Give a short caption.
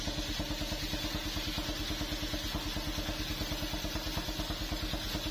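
Engine of a homemade mobile circular sawmill running with a fast, even pulse while its large circular blade rips a log lengthwise.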